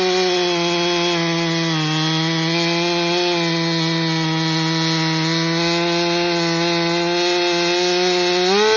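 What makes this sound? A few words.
chainsaw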